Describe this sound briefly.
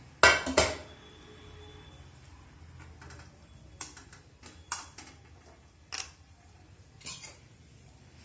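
Aluminium steamer lid and pot clanking as the lid is lifted off.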